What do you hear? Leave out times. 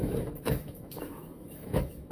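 Packaging being handled while unboxing.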